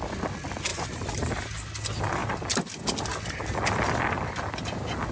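Knocks and rattles on a boat deck as a walleye is landed in a landing net, over a steady low boat engine hum and wind on the microphone, with a sharp knock a little past halfway. A brief wavering voice cry comes just after the start.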